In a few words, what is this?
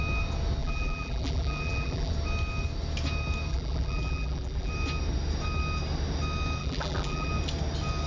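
warning alarm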